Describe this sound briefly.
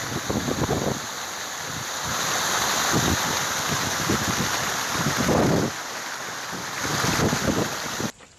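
Floodwater rushing loudly over the steps of a concrete weir, with low rumbling surges.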